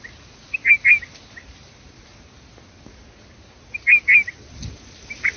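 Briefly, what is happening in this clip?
Bulbul chirping at the nest.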